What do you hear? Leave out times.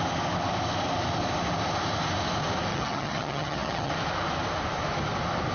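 Boeing 737-500's CFM56 turbofan engines running steadily as the jet taxis.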